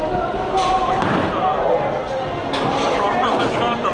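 A single sharp crash about a second in, among the clatter of a bowling alley, with voices around it.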